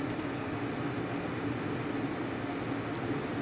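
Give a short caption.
A fan running with a steady, even hum.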